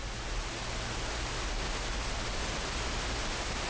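Steady hiss with a low hum underneath: room tone and microphone noise, with no distinct sound events.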